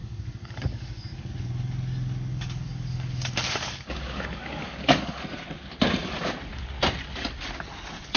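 Dry banana leaves and undergrowth crunching and rustling underfoot as someone pushes through banana plants, in a handful of short bursts over a low steady rumble.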